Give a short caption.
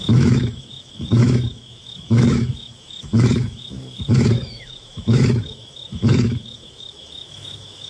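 A young male lion roaring.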